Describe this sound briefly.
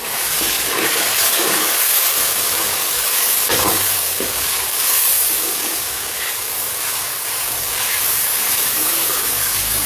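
Onions sizzling in hot oil in an aluminium karahi while a metal ladle stirs and scrapes.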